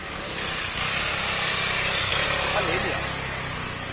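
Steady engine and road noise from a vehicle driving along, growing a little louder about a second in.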